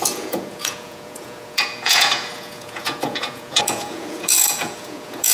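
Metal clinks and clanks as a brake caliper is set over the front rotor and handled into place, then short runs of ratchet clicking near the end as a caliper bolt is run in.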